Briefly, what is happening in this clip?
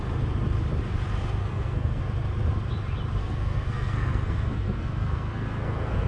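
Steady low wind rumble on the microphone mixed with road and engine noise from a slowly moving vehicle.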